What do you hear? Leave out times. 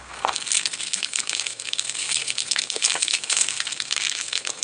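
Thin kami origami paper crinkling and crackling as it is pressed and shaped by hand, in a quick, irregular run of small crackles.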